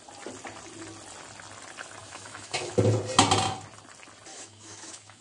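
Chicken and potato curry simmering in an open pan with a soft, steady bubbling, then a loud clank of metal cookware about three seconds in.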